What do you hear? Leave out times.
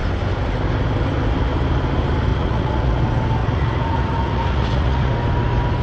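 Diesel-hydraulic Class 295 shunting locomotive moving off with a string of tank wagons.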